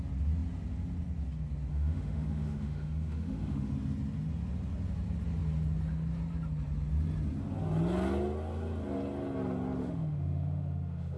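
Rock-crawling Jeep's engine working under load as it climbs over rock, with a rev that rises and falls back about seven and a half seconds in.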